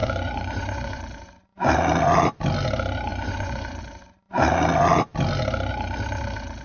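A big cat roaring, the same roar heard three times about every two and a half seconds: each a loud short call, a brief break, then a longer call that fades away.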